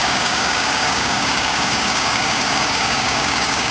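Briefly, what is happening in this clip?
Claas Consul combine harvester running while harvesting: its engine, cutter bar and threshing machinery make a steady, loud mechanical din.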